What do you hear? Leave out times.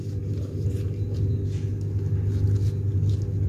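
Soft rustling and light taps of plastic-gloved hands folding and pinching fatayer dough around its filling.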